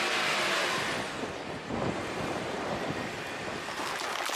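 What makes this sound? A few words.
car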